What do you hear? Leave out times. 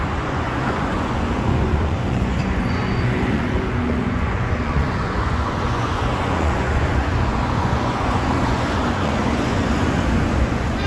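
Drone of a Cessna U206 Stationair's six-cylinder piston engine and propeller flying overhead, its pitch drifting slowly, blended with steady street traffic noise.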